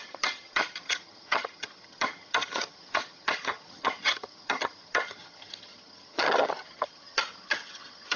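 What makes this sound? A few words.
machete chopping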